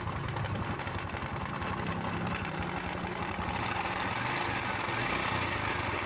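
Honda Revo Absolute 110 cc four-stroke single idling with a rough, ticking mechanical clatter from the front of the engine on the clutch side. The uploader puts this harsh noise down to a clutch problem.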